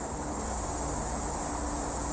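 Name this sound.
room tone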